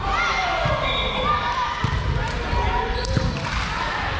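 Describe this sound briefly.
Women's voices calling and chatting, overlapping and echoing in a large sports hall, with occasional sharp thuds.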